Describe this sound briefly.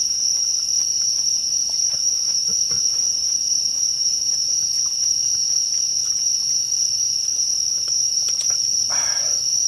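Night-time chorus of crickets: an unbroken, steady high-pitched trill.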